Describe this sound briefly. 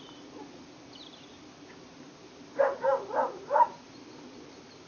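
A dog barking: a few single barks.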